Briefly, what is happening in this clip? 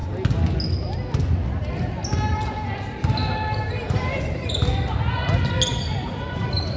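Basketball being dribbled and bouncing on a hardwood gym floor, with sneakers squeaking and players and spectators calling out. Everything echoes in the large gym.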